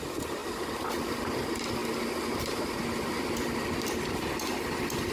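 Steady low diesel rumble of a concrete pump truck and a ready-mix mixer truck running, with a few light clicks scattered through it.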